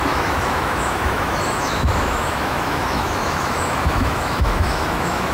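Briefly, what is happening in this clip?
Outdoor ambience fading in: a steady soft hiss with small birds chirping faintly and repeatedly, and a few soft low thumps.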